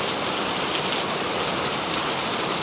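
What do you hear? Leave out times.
Steady rain falling on a tin roof, an even hiss with no breaks.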